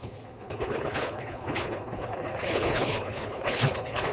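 Irregular clatter of kitchen items being handled: a quick, uneven run of light clicks and knocks, busiest in the second half.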